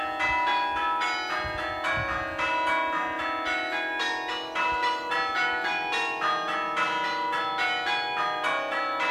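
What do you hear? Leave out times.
Church bells ringing in the tower, one bell struck after another in a steady, unbroken run of strokes.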